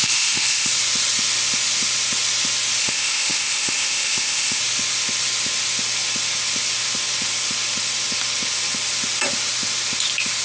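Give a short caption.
Shredded cabbage sizzling in a hot wok while it is tossed with a wooden spatula and chopsticks.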